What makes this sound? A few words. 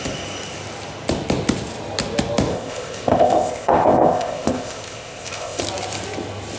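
coffee grinder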